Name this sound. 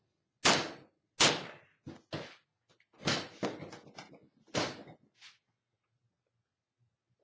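mallet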